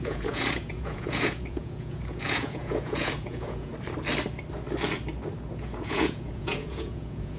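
A wine taster slurping air through a mouthful of red wine to aerate it, a run of about nine short hissing slurps roughly a second apart.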